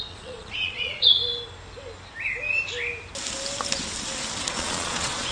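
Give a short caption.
Food sizzling on a wood-fired steel garden grill and in a frying pan, with an occasional crackle from the fire and garden birds singing.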